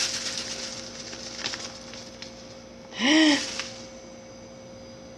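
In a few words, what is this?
packet rustling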